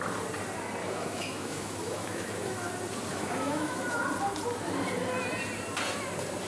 Poznan, Batorego housing estate, Tesco supermarket - cooler repair
two repair man working on a broken cooler. hiss coming out of cut pipes. tools clanks. shoppers, cash registers.